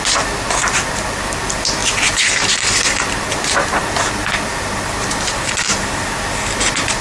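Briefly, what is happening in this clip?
Pages of a comic book being turned by hand: paper rustling and flapping, with sharp ticks and taps between the page turns.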